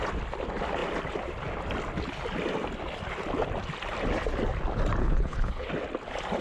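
Wind buffeting the microphone over lapping water, with a stronger gust about four and a half seconds in.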